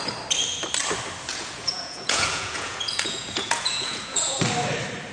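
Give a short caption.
Indistinct voices in a large hall, with sharp knocks and thuds scattered through, echoing off the hall.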